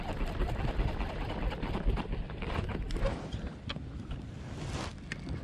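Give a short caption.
Water splashing and sloshing beside a fishing kayak as a hooked bass is reeled in and landed.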